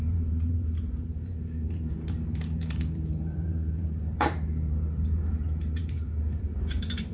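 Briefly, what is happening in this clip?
Scattered clicks and taps of a Colt 1911 CO2 BB pistol's frame and small parts being handled and taken apart.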